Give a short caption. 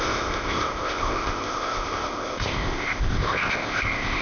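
River water rushing around a kayak.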